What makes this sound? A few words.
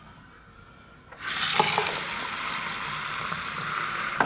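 faucet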